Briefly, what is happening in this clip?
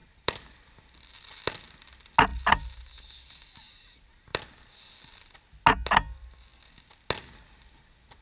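Distant fireworks shells bursting in the sky.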